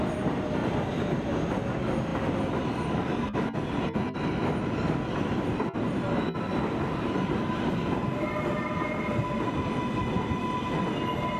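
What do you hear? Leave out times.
Kawasaki R188 subway trains pulling into an elevated station: a steady rumble of steel wheels on rail.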